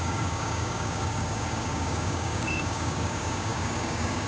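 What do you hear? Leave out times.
12 V DC geothermal heat-pump air conditioner running with a steady low hum.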